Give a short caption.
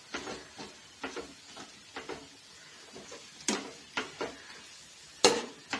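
Steel spoon scraping and knocking against a metal pan in about eight irregular strokes while stirring cooked vegetables and ground coconut.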